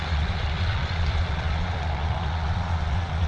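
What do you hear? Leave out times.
Claas Lexion 770 combine harvester cutting maize: a steady drone of engine and threshing machinery, even in level throughout.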